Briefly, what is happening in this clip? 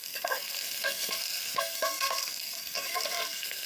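Sliced onions, green chillies and garlic sizzling in hot oil in an aluminium saucepan.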